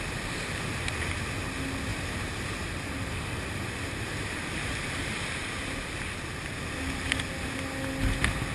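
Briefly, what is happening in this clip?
Wind and churning sea on the open deck of the research vessel Laurence M. Gould, over the ship's steady low engine hum with a faint on-off tone, and a few sharp knocks now and then.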